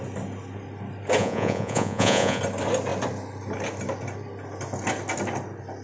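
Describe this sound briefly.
Hitachi hydraulic excavator at work: its diesel engine runs steadily under a string of clanks and knocks from the bucket and arm as it digs, swings and dumps soil.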